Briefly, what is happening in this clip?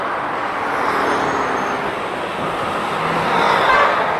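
Road traffic.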